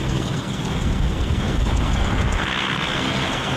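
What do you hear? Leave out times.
Royal Navy AgustaWestland Merlin helicopter's three turbine engines and main rotor running steadily on the ground, with a fast, even pulsing.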